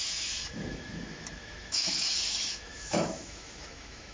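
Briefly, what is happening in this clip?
Electromagnetic sheet metal brake in use.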